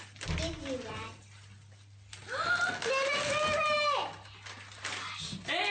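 A child's voice: a short utterance about half a second in, then a long drawn-out vocal sound lasting well over a second that holds its pitch and then drops away.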